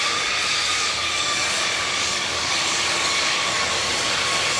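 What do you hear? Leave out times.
Airbus A320-214's CFM56-5B turbofan engines running at low taxi power as the airliner rolls close past.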